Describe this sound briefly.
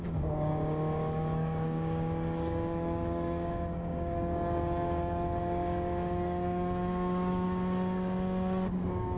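Nissan 200SX S14a's turbocharged SR20DET four-cylinder, heard from inside the cabin under hard acceleration on track: the engine note climbs in pitch, breaks at several gear changes and climbs again.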